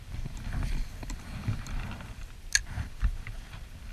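A spinning rod and reel being cast, heard as rumbling handling noise and wind on the camera microphone, with scattered small clicks from the reel and rod. The sharpest click comes a little under three seconds in.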